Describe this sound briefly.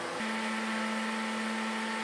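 Countertop blender running, mixing eggs, oil, salt and mozzarella into a batter.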